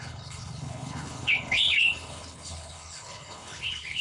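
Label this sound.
red-whiskered bulbul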